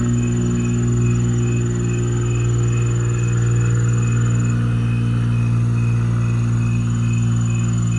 Main St, Geneseo, KS, USA - Geneseo Manhunt
A fixed wing Cessna circles above the fields on the south side of Geneseo. Radio chatter from a state highway patrol car in the background, barely audible over the crickets and cicadas. Stereo mics (Audiotalaia-Primo ECM 172), recorded via Olympus LS-10.